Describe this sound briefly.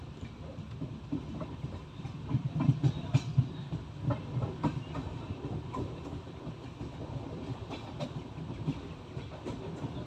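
Express passenger train running at speed, heard from an open coach doorway: a steady rumble of the wheels with clickety-clack over the rail joints.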